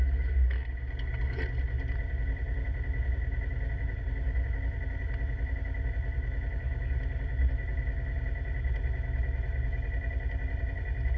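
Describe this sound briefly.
Polaris RZR 1000's parallel-twin engine running at low speed as the side-by-side crawls up over rock, heard from inside the open cab.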